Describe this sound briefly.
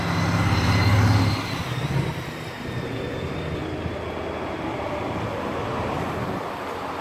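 Street traffic: a motor vehicle drives past close by.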